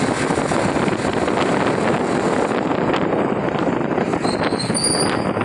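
Steady rush of wind on the microphone mixed with tyre and road noise from riding along on a motorbike.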